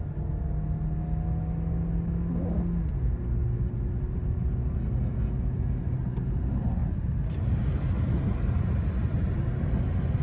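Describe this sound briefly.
Car driving on a wet road, heard from inside the cabin: engine and tyre noise.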